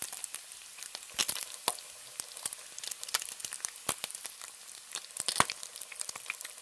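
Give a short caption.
Bacon frying in a pan: a steady sizzle of hot fat with frequent sharp crackles and pops.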